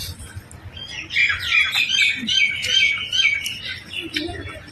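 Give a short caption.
Birds chirping.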